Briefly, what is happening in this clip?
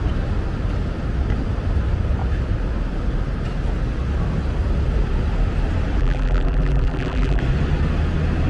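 City street traffic: a steady low rumble of vehicles.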